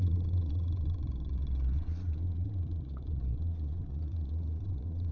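Steady low rumble of a car, heard from inside it.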